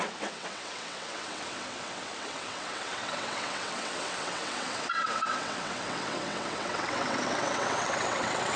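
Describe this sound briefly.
Hastings diesel-electric multiple unit No.1001 approaching and running past close by under power. Its engine noise builds with a high whine rising, and the wheels clatter over the rail joints.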